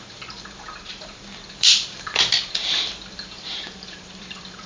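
Tobacco pipe being puffed while lit with a lighter: quiet draws and small lip pops at the stem, with one sharp click about two seconds in, then a few quick puffs.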